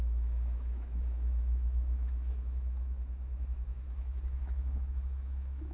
頭城鎮外澳里, Yilan County - the waves
Sound of the waves, Traffic Sound, Standing inside the Rocks, Hot weather
29 July 2014, 15:20